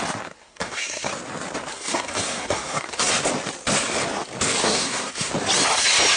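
Irregular crackling and knocks, then near the end a cordless drill driving an ice auger starts up and runs with a steady whine as it begins boring into the ice.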